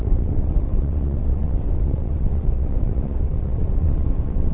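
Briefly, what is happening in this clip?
Yamaha Tracer 9 GT's three-cylinder engine holding a steady note at cruising speed, under a steady rush of wind on the microphone.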